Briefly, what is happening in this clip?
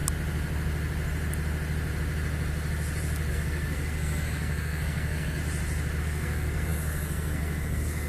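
A steady, low engine rumble that holds an even level throughout.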